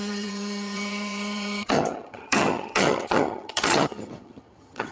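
Cordless power tool running steadily at one pitch for about two seconds as it cuts into a LiFePO4 battery's plastic case. It then stops, and about seven sharp knocks and cracks follow over the next three seconds as the case is broken open.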